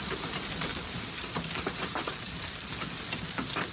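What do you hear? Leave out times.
Heavy, wind-driven rain and hail of a severe thunderstorm: a steady hiss of downpour on pavement, with many sharp clicks of hailstones striking.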